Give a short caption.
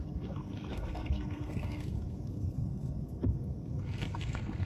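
Water lapping against a kayak hull over a steady low rumble.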